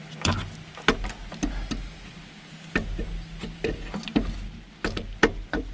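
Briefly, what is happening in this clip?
Irregular clicks, taps and light metal knocks as a rebuilt Lucas diesel injection pump is turned and worked onto its mounting studs against the engine, with its drive key being lined up with the shaft slot.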